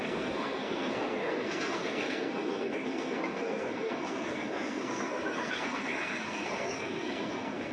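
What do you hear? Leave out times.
Freight train of tank cars and covered hopper cars rolling past at speed: a steady, loud noise of steel wheels running on the rails.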